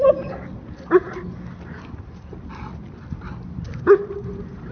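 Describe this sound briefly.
Dog barking.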